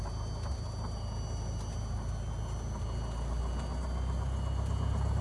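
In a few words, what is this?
airplane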